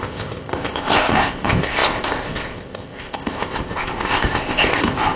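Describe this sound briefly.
Unboxing handling noise: irregular taps, clicks and scrapes as a plastic 120 mm PC fan and its cables are moved on a table and a small cardboard box is opened.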